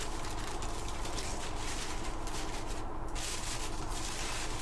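Sheets of stamped tissue paper rustling and crinkling as hands shift and smooth them flat, with a short pause about three seconds in, over a steady low hum.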